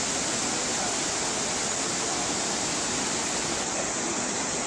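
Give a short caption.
Multnomah Falls' water pouring down the cliff into its pool: a steady, unbroken rushing roar with no change in level.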